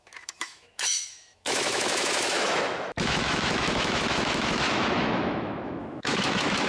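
Full-auto fire from a CMMG MkW-15 rifle in .458 SOCOM: a few faint clicks, then long strings of rapid shots, with a second string starting about five and a half seconds in.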